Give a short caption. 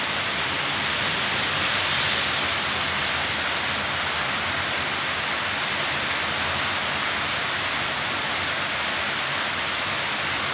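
Heavy rain pouring in strong wind, a steady dense hiss that swells slightly now and then.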